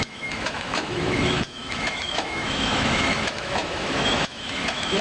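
Automatic filter-paper tea bag packing machine running, a steady mechanical clatter with rapid repeated clicks as it forms, fills and seals sachets. Voices come in near the end.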